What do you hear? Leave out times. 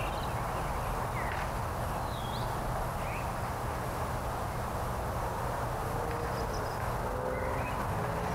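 Wild birds calling: a few short, harsh caw-like calls.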